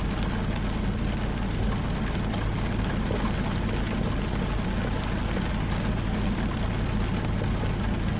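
Steady rain on a car's roof and windows, heard from inside the cabin over a constant low hum from the car.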